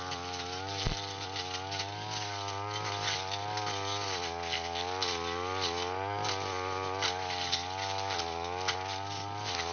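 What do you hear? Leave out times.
Petrol brush cutter running at high speed with its metal blade cutting through dense undergrowth and woody saplings. The engine pitch dips and recovers again and again as the blade bites into the growth, with a few sharp knocks along the way.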